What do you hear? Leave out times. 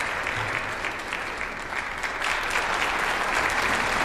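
Concert audience applauding steadily after the bass trombone concerto.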